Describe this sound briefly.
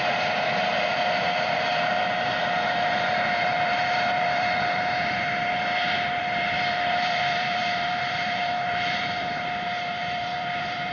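Case IH 620 Quadtrac tractor's 12-litre six-cylinder diesel running steadily under load while pulling a strip-till bar and fertilizer cart through the field, with a steady high whine over the engine note. The sound fades gradually as the rig moves away.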